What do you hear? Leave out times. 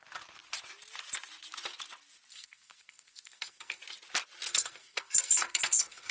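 A seat being pushed and fitted into an old pickup's cab.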